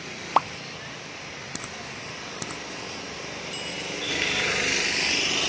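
Street traffic noise, with a motor vehicle passing that grows louder in the second half. A single sharp, very short rising chirp comes about half a second in, and two faint clicks follow.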